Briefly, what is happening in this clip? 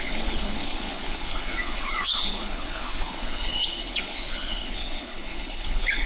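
Wild birds calling: scattered short whistled notes and quick, sharply falling chirps at irregular intervals, over a constant low rumble.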